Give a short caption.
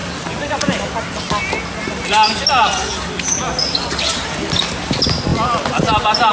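A basketball being dribbled and bouncing on a hard court during play.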